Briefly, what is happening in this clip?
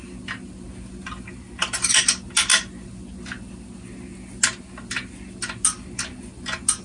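Hand ratchet clicking in short, irregular runs as a bolt is backed out of an outboard motor's lower-unit housing, with a faint steady hum underneath.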